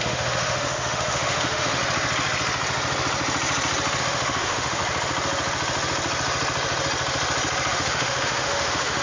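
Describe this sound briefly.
Kentavr MB 1010DE-6 walk-behind tractor's single-cylinder diesel engine running steadily while pulling a vibrating potato digger through the soil.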